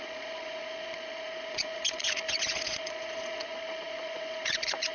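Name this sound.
tweezers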